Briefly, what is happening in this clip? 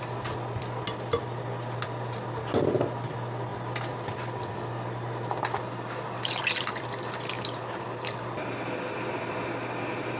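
Liquid is poured into a pot of chicken and potatoes.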